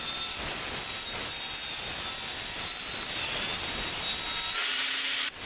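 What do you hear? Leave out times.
Bursts of quick hammer strikes on wood, driving small pins into a bench rail, with short pauses between bursts.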